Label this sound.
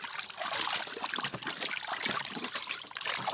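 water splashing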